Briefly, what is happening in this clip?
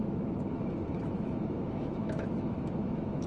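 Steady hum of a car's cabin with the engine idling in a parked car, with a few faint short clicks now and then.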